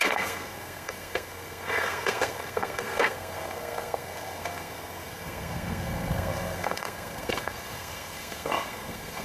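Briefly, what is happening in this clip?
Sharp clicks and knocks of pole-fishing tackle being handled close by.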